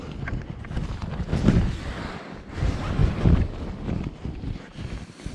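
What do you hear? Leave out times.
Uneven rustling and shuffling of someone moving about in snow, with wind buffeting the microphone.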